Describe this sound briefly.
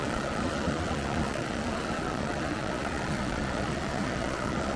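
Steady rush of flowing water from a mountain stream, an even noise with no breaks.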